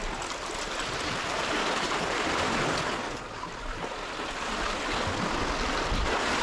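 Sea waves washing and sloshing against a concrete-block breakwater, a steady rushing of water that swells and eases.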